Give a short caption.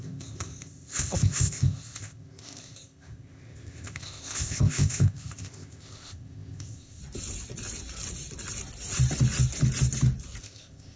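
EMO desktop robots walking on tissue paper: four short bursts of quick little steps, their feet crinkling the paper.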